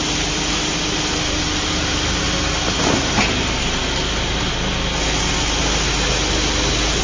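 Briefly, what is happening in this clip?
Automatic horizontal baler's hydraulic power unit and motor running with a steady hiss and hum, broken by a few short knocks.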